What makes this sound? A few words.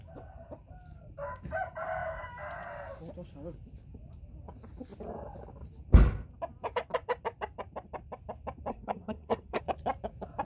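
rooster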